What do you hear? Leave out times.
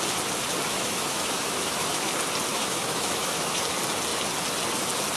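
Steady, even hiss of noise like falling rain.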